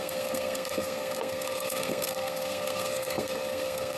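Light handling sounds: a few small clicks and taps as the Ender 3 display unit is handled and fitted back onto the printer's frame, over a faint steady hum.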